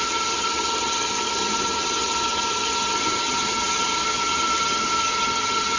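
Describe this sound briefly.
Small CNC lathe running at a steady spindle speed while turning a small brass part. It gives a steady, high-pitched whine made of several constant tones, over a light hiss.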